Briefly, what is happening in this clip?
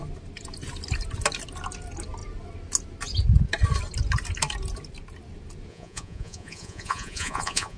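A hand dipping into a steel pot of water and lifting small fish out, with small splashes and irregular drips of water as the fish are dropped into a metal bowl.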